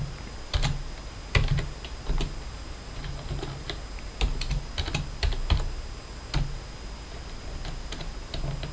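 Typing on a computer keyboard: a run of short, irregularly spaced keystroke clicks as a line of text is typed.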